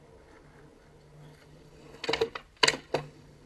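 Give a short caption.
Skateboard clacking against a concrete curb.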